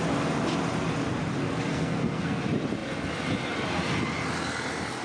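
Road traffic noise: a passing motor vehicle's engine and tyre rush, fading gradually.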